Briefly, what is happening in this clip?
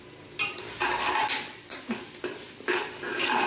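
Metal ladle scraping and knocking against a steel cooking pot as a thick masala is stirred.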